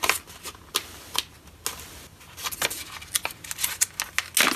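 Stiff black foil pouch of incense cones being handled and opened: scattered crisp crackles and clicks, with a louder burst of crinkling near the end.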